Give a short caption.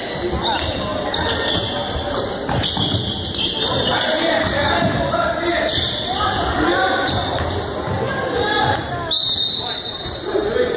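Indoor basketball game: indistinct voices of players and spectators talking and calling out, with a basketball bouncing on the hardwood court in sharp knocks, all echoing in a large gym.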